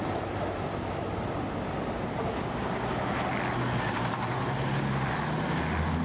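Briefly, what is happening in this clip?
Diesel train approaching.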